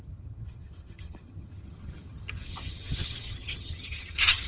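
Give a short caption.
Rustling and scraping as a tape measure is pulled out and handled against a wooden post, in several bursts.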